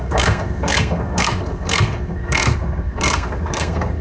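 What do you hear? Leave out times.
Ratchet clicking in short irregular strokes, along with sharp metal tool clicks, while the last stubborn engine-mount bolt is worked loose.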